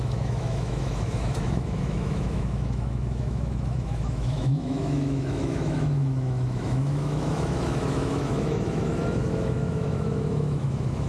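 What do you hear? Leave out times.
Motorcycle engine running at low speed in a slow group ride, with a steady low engine note and surrounding traffic.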